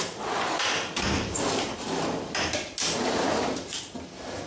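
Rummaging in a metal tool chest for a hammer: a drawer sliding and tools clanking, with several sharp knocks, the loudest about a second in.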